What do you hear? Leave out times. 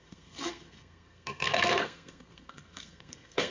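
Scissors scraping and slicing along the packing tape of a cardboard box, with small taps and scrapes.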